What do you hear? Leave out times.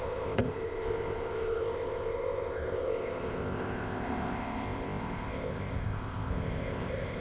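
Holden Torana touring car's V8 racing engine at full throttle, heard from inside the cabin.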